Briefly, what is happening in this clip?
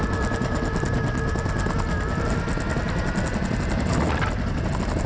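Six-wheel electric skateboard riding over pavement: a loud, continuous rumble of its wheels on the surface, with a few short knocks.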